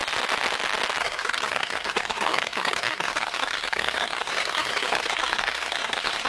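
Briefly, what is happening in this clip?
Beehive fireworks: a rack of thousands of bottle rockets going off all at once, in a dense, unbroken crackle of launches and bangs.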